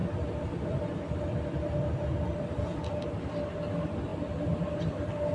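Paint spray booth's ventilation fans running with a steady low rumble and a faint hum.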